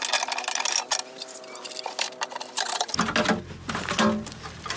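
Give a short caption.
Black-painted steel parts of a homemade ammo-can rocket stove knocking and clinking against each other as the stove is taken apart, an irregular run of sharp metallic taps and clanks.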